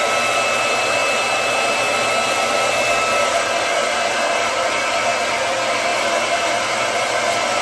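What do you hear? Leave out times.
Handheld hair dryer blowing steadily at a wig cap: a constant rush of air with a faint steady motor whine.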